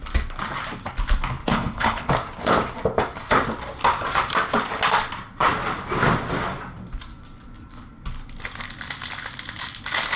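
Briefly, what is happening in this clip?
Upper Deck hockey card pack wrappers being torn open and crinkled by hand, with cards rustling as they are pulled out and handled.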